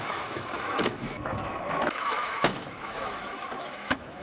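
Freestyle scooter wheels rolling on concrete, with several sharp clacks of the scooter striking the ground. The loudest clack comes about two and a half seconds in.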